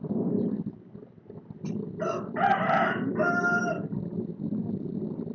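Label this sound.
rooster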